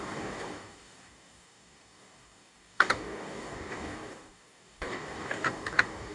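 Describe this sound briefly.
Computer keyboard keys tapped in scattered presses.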